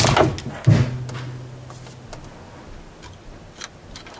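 Handling clicks and knocks on the work surface, sharpest in the first half-second and again about a second in, then a few faint ticks.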